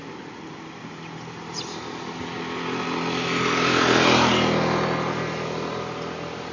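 A motor vehicle passing by: its engine hum and road noise swell up, are loudest about halfway through, then fade away. A brief sharp click about one and a half seconds in.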